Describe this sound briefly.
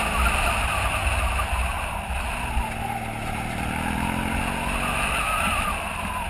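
BMW F800GS parallel-twin engine running under way, its pitch rising and falling several times as the throttle is opened and eased off, over a low rumble.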